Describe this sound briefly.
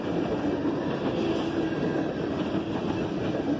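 Covered hopper cars of a CSX freight train rolling past close by: a steady rumble and rattle of steel wheels on the rails.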